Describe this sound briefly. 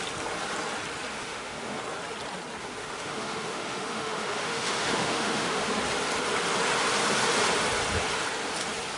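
Ocean waves breaking and washing up a beach.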